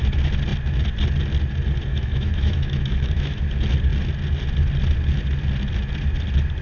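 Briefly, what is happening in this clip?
Steady running noise of a vehicle cruising at road speed: a low engine drone with road and wind noise, unchanging throughout.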